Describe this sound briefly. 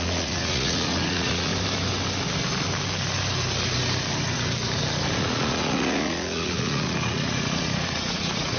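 Jakarta–Bandung high-speed railway inspection train running past at speed.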